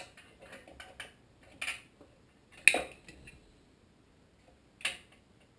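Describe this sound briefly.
Irregular small metallic clicks and clinks as bolts are threaded by hand into the sheet-metal shroud of a Tecumseh HM80 small engine, the shroud ticking against the engine.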